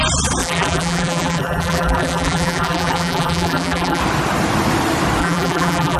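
Steady road traffic noise: a continuous rush of passing cars and buses.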